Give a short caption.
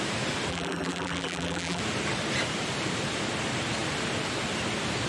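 River water rushing steadily.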